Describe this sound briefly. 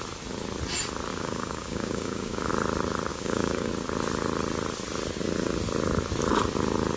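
A domestic cat purring steadily while being stroked, the purr swelling and easing in a regular rhythm with its breathing.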